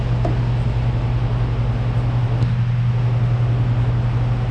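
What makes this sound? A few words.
machine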